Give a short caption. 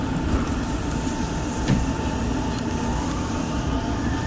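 Train running, heard from just behind the driver's cab: a steady rumble of wheels on rail with a thin steady whine.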